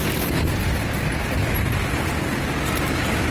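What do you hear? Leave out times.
Road traffic on a busy city street.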